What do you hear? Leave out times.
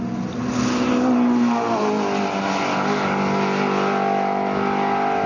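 Hillclimb race car's engine at high revs, pulling hard up the hill.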